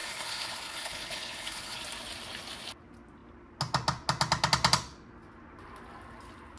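Food sizzling in hot oil in a pan, a steady hiss that cuts off suddenly about two and a half seconds in. About a second later comes a quick run of roughly eight sharp rattling clicks.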